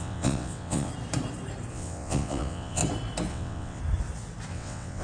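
A marker writing on a writing board: irregular sharp taps and short rubbing strokes, about two a second.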